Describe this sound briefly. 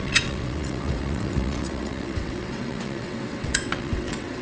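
Metal chopsticks and utensils lightly clinking against ceramic bowls and a plate.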